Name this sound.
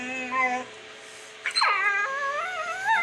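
dog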